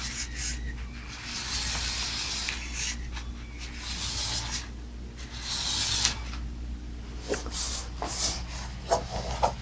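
LEGO Technic 8081 B-model car with Power Functions motors driving on a wooden floor: faint hissing, scraping stretches of noise that come and go, then a few sharp clicks near the end.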